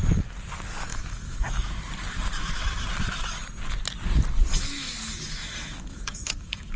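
A steady low rumble on a body-worn camera's microphone, with a few sharp clicks as a baitcasting reel is handled, the last of them just as the rod swings into a cast near the end.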